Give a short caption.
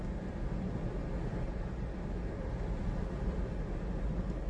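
Steady road and engine noise of a car driving at a constant cruising speed, heard from inside the cabin, with a deep rumble and no changes.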